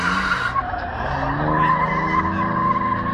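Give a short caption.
A car doing donuts on concrete: the engine revving hard, its pitch rising and falling again and again, with the tyres squealing as they slide.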